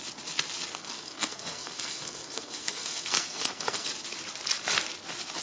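Bubble wrap and plastic packaging crinkling and rustling as a hand-held crimping tool is unwrapped, with irregular sharp crackles throughout.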